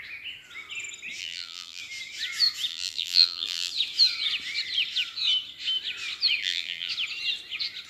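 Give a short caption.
Many forest birds chirping and trilling at once.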